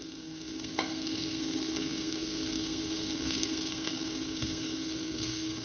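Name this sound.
frying pan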